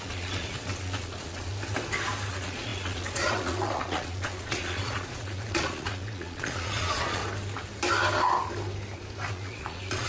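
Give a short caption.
Metal spatula stirring thick pav bhaji in a metal pan, scraping and clinking against the pan at irregular intervals, with a few louder knocks. A steady low hum runs underneath.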